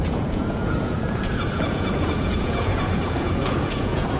Street atm
Pedestrian street in Birmingham, UK. You can hear the seagulls. Recorded with Zoom H5.
city, field-recording, street